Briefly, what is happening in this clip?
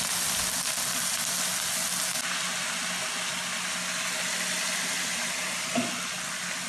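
Minced meat frying with diced red pepper and onion, a steady sizzle.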